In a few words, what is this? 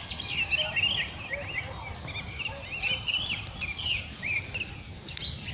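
birds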